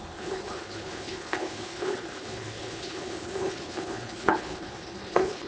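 A wooden spatula stirs shredded chicken and flour in a sizzling cast-iron skillet, knocking and scraping against the pan about six times over a steady frying hiss. The flour is being worked into the melted butter to make a roux.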